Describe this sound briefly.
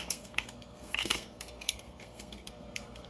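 Scattered small plastic clicks and taps from a handheld ball pump being fitted together, its inflation needle being worked into the nozzle.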